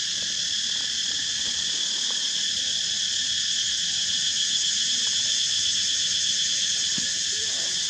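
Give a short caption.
Steady chorus of insects.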